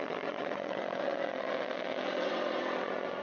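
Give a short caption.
Bombardier DS 650 Baja quad's single-cylinder four-stroke engine accelerating up the road through several gear changes.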